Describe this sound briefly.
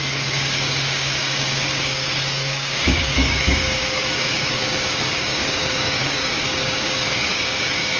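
Angle grinder with a diamond blade grinding a 45-degree bevel along the edge of a tile: a loud, steady grinding run.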